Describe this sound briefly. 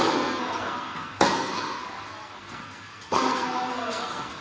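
Tennis rally.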